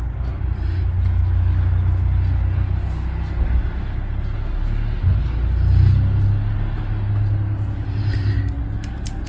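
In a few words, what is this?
rumble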